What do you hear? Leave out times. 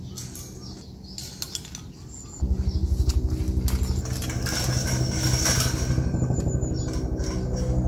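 Metal wire shelving parts clattering and clicking as the shelf is assembled.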